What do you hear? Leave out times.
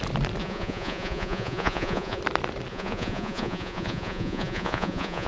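Steady rain falling, with many sharp ticks of drops landing close to the microphone.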